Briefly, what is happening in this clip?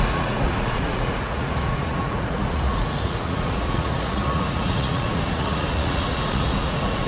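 Diesel engine of an NYC Subway R156 work locomotive running steadily as the locomotive rolls slowly past on the rails, with a faint steady whine above it.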